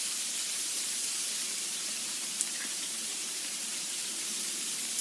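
Steady hiss of the outdoor air, with no distinct event, broken by a couple of faint ticks.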